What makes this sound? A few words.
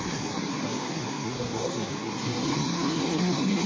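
garbage truck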